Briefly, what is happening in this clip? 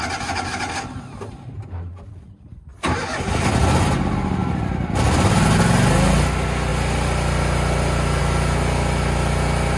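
Miller Trailblazer 302 engine-driven welder/generator being started: a short burst of cranking.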